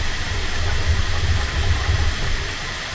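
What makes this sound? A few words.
3D printer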